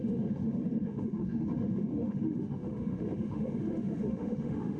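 Underwater wet stick-welding arc burning on a steel plate: a steady, dense, muffled crackling and bubbling rumble, heard underwater through a camera on the diver's gear.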